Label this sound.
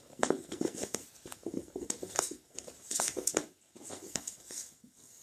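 cat paws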